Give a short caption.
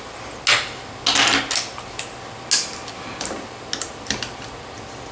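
LEPAO plastic construction-toy rods and connectors being pushed and snapped into place: a scattered series of short, sharp plastic clicks.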